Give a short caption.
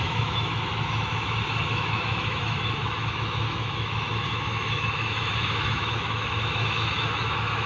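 New Holland 1545 combine harvester running steadily as it harvests rice: a low diesel engine drone with the rumble of its threshing machinery, swelling slightly a few times.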